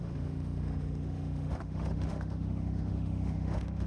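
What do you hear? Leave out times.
Motorcycle engine running at low speed over a rough dirt track, its pitch stepping up and down with the throttle, with crunching and frequent clicks and knocks from the tyres on stones and ruts.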